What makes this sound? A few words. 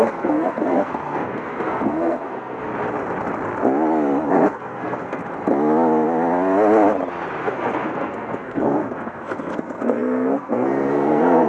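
dirt bike engine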